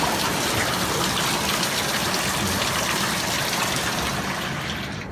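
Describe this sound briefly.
Hailstones falling in a heavy hailstorm: a dense, steady hiss of stones striking the ground and cars.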